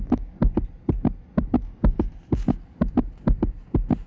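A rhythmic beat of quick, deep thumps, about six a second.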